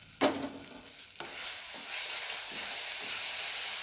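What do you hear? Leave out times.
Besan-and-spice masala sizzling in a non-stick kadhai as yogurt is stirred into it with a wooden spatula.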